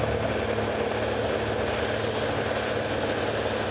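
Vermeer tracked horizontal grinder running, a steady, even machine drone that does not change.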